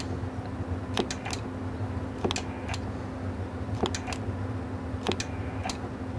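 Sharp, irregular clicks, some in quick pairs, over a steady low electrical hum from the bench setup.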